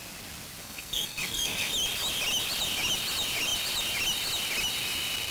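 A flock of birds calling: a quick run of high, wavering chirps starts about a second in and stops shortly before the end, over a steady hiss.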